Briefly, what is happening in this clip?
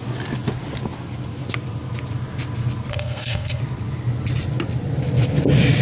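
Clicks, taps and a sharp knock as a Snap-on Vantage MT2400 graphing meter is handled and propped up on the dashboard against the windshield.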